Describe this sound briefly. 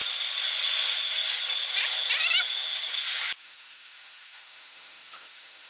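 Light clicks and knocks of a stop block and square being handled on a wooden crosscut sled.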